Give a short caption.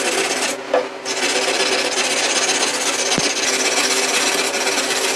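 Hand sanding of old ceiling fan metal parts: abrasive rubbed quickly back and forth on the steel motor cover and fittings, a steady scratchy rasp broken by a few short pauses.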